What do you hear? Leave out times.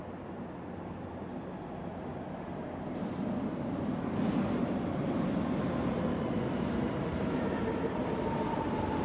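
Metro de Madrid train pulling into an underground station. Its running noise grows louder as it approaches, and a whine falls steadily in pitch as it slows for the stop.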